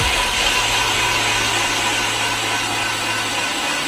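Powered ice auger drilling through lake ice: a steady motor hum with the grinding hiss of the blades cutting ice, the pitch sagging slightly near the end as it bores deeper.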